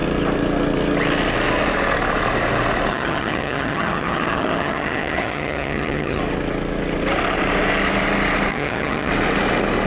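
Electric reciprocating saw cutting through a laminated car windshield. Its motor whine rises sharply as it starts about a second in, winds down around six seconds, and starts again about a second later, with a rasping cutting noise under it. A steady engine hum runs underneath.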